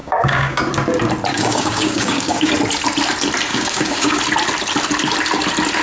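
Liquid cleaner pouring from a metal can into an empty plastic bucket, a steady splashing that starts about half a second in.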